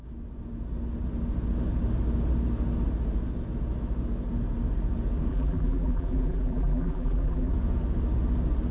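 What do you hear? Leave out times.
Steady road noise of a car being driven: a continuous low rumble of engine and tyres.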